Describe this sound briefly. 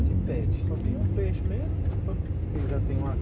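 Low road and engine rumble inside a car's cabin as it drives slowly through a U-turn, with faint voices in the car.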